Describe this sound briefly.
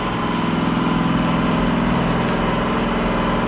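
A steady machine hum, like an engine or motor running continuously, its low drone slowly swelling and easing.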